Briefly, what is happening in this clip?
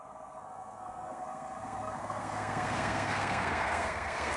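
Passenger trains passing at speed on a main line.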